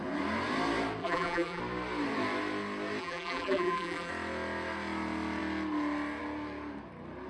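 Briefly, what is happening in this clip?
Old pickup truck's engine revving hard during a burnout, the revs climbing and falling back again and again, with the rear tires spinning and screeching on the pavement.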